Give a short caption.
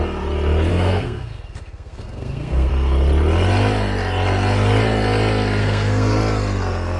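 Honda Trail 125's single-cylinder four-stroke engine revving up and easing off again and again as the bike slides around on snowy grass, with a few sharp knocks in between.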